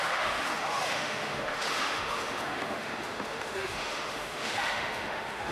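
Scattered soft knocks of a foosball ball being passed and trapped by the rod men on a table soccer table, over the steady murmur of a large hall.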